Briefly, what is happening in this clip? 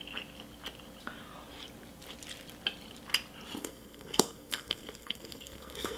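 Close-miked chewing and biting of grilled chicken leg and omelette rice: many short, sharp mouth clicks, with a couple of denser, noisier stretches of chewing.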